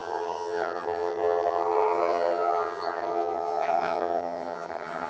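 A pack of wolves howling together in chorus, several voices at different pitches overlapping and gliding up and down, with a deeper howl joining about three and a half seconds in.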